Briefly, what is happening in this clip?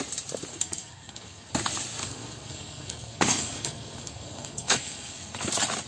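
Oil palm harvesting chisel (dodos) on a long pole chopping into the palm's frond bases and bunch stalk.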